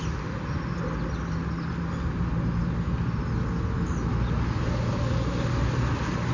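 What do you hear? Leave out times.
Red-crested finch (tico-tico-rei) singing.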